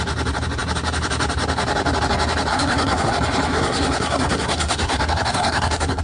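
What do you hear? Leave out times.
Small strip of sandpaper rubbed by hand over the scuffed toe of a leather slipper.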